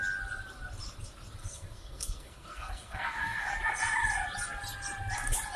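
Many day-old chicks peeping as they are handled, with a low thump at the start. A long, slightly wavering tone fades out about half a second in and comes back about two and a half seconds in.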